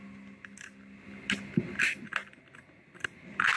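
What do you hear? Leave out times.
Irregular clicks and taps of a small screwdriver working on an airsoft pistol's frame, with its small plastic and metal parts being handled.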